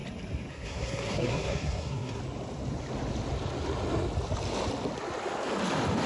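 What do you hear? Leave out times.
Small high-tide waves washing and lapping against a concrete sea wall.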